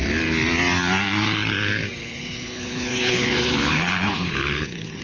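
Motocross dirt bike engines revving hard, climbing in pitch through the gears. The engine note drops briefly about two seconds in, then pulls up again.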